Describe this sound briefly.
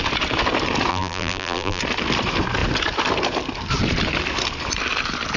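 Trek mountain bike descending a muddy, gravelly singletrack: wind buffeting the camera microphone with a low rumble, over tyres rolling on loose stones and dirt and the bike clattering and knocking over the rough ground.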